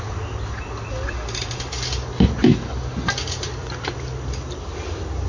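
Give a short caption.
A plastic serving spoon knocking and scraping against a metal cooking pot as chicken pieces are dished out: a few light clicks.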